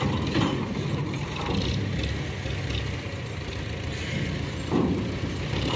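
Tractor engine running while its hydraulic tipping trolley is raised and dumps a load of soil, with a few knocks as clods and stones tumble out of the back.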